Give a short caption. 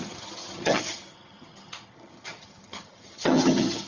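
Hard objects being handled and tossed around: a run of irregular knocks and clatters.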